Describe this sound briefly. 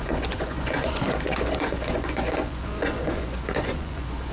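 Small screwdriver working the screws of a plastic battery box.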